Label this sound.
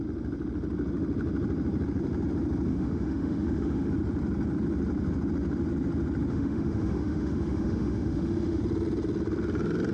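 motorcycle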